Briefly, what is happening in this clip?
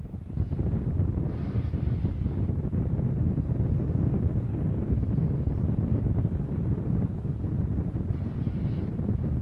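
Wind buffeting an outdoor microphone: a faint, steady low rumble with a couple of brief lulls.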